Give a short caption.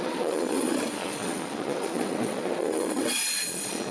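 TGV Lyria double-deck high-speed train pulling out of the station and rolling slowly past: a continuous rumble and clatter of wheels on rail, with high-pitched wheel squeal in places.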